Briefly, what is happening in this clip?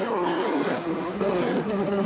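Historic racing cars' engines running hard as the cars come through corners and pass one after another. The revs climb in long rising sweeps and drop back sharply.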